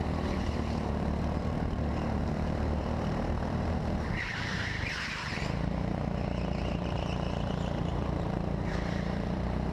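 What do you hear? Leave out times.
Go-kart engine running loudly and fairly steadily at speed, heard from on board the kart.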